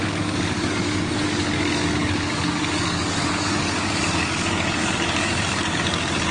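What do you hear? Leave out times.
Diesel engines of heavy road-building machines, a motor grader and road rollers, running steadily.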